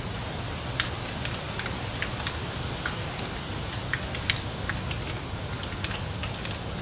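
Raindrops pattering on forest leaves in scattered, irregular taps, over a steady low rumble of wind.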